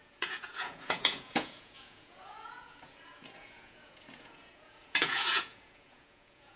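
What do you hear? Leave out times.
A serving spoon scraping and clinking against a cooking pot and a serving bowl as cooked potato-and-mince curry is ladled out.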